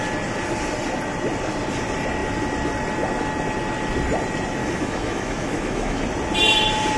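Steady hum and hiss of an aquarium's air pump and sponge filter running, with a constant mid-pitched whine. A brief higher sound stands out about six and a half seconds in.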